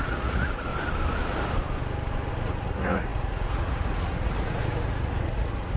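Honda Pop 110i motorcycle's small single-cylinder engine running steadily as it rides along, mixed with wind rushing over the microphone.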